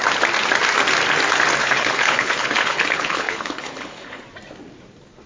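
Audience clapping and applauding, dying away about three and a half to four and a half seconds in.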